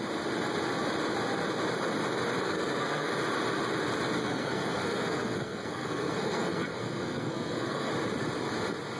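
Steady rushing city background noise with no distinct events, dipping slightly in loudness a few times.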